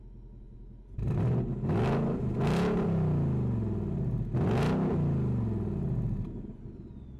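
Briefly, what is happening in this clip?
Stock 2021 Ford Mustang GT's 5.0-litre V8 idling through its quad-tip exhaust and being revved in short throttle blips, about nine in all, some in quick pairs, each climbing and falling back to idle.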